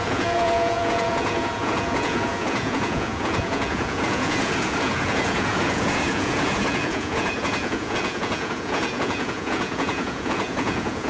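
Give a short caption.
Diesel-hauled express passenger train passing at speed.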